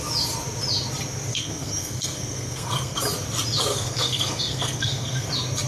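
Birds chirping in a quick run of short falling calls over a steady high-pitched insect drone, with two sharp clicks of tableware about one and a half seconds in.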